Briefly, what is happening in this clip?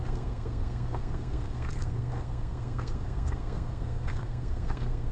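A person chewing king crab meat up close to the microphone: a run of small, irregular mouth clicks and smacks over a steady low hum.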